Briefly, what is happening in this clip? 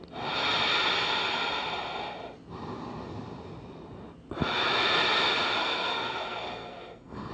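A woman's slow, deep breathing while she holds a yoga bridge pose. About three breath cycles are heard.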